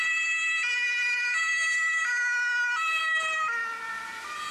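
German ambulance two-tone siren (Martinshorn) sounding, alternating between a high and a low tone about every three-quarters of a second. About four seconds in, as the ambulance passes close by, both tones drop slightly in pitch and the siren gets a little quieter.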